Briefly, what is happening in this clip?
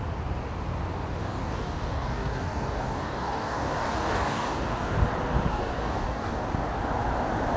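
Street traffic: motor vehicles passing with engine hum that rises and falls in pitch, over a steady bed of road noise.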